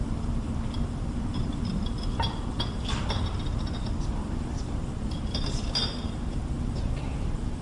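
Small glass sand containers clinking lightly against one another and against a tall glass vase as sand is poured in. Several short chinks with a brief high ring, the loudest a little after five and a half seconds in.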